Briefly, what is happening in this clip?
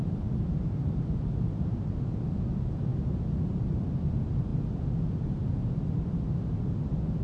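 Steady pink noise: an even, unbroken rushing hiss weighted to the low end, with no rhythm or change in level.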